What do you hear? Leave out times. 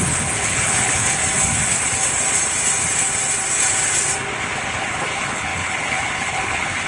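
Circular sawmill ripping coconut-wood boards: the blade and its motor run with a steady whine, and a harsh high hiss rises while the blade is in the wood.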